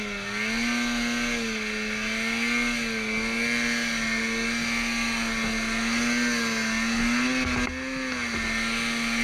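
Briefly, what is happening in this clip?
Snowmobile engine running at high, steady revs with small dips and recoveries as it rides through deep snow.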